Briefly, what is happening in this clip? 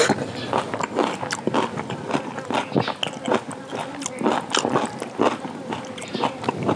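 A person chewing and biting food close to the microphone.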